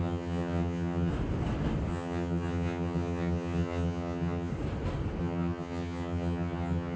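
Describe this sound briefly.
Inside an R142 subway car running on elevated track.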